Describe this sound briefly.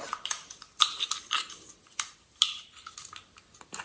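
Small plastic toys and containers being handled and foam beads and glitter sprinkled into a glass dish of slime: scattered light clicks, taps and short rustles with quiet gaps between them.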